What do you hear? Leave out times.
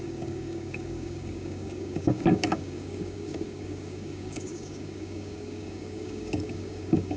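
Irregular sharp taps and clicks of birds on the glass feeder house, over a steady low hum.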